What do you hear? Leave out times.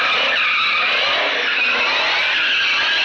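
Tyres squealing without a break as a Ford SVT Lightning pickup spins donuts, its supercharged V8 held at high revs underneath. The squeal wavers up and down in pitch as the truck swings round.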